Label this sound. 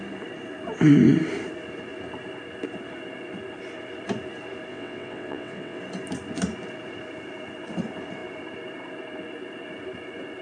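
string handling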